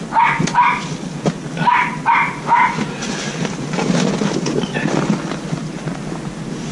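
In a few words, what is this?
dog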